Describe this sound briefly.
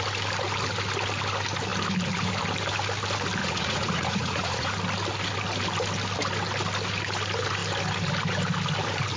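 Water swirling and draining down a whirlpool hole: a steady rush of running water, with a low hum underneath.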